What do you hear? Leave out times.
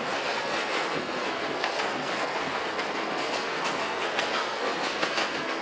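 Inside a Westinghouse R68 subway car running along the track: a steady loud rumble and hiss of steel wheels on rail, with a rapid run of clicks over the rail joints.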